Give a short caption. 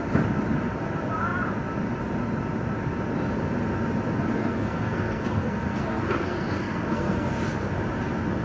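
Stuttgart Stadtbahn DT8 light-rail train running, heard from inside the passenger compartment.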